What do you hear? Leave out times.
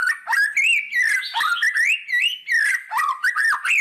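White-rumped shama (murai batu) singing.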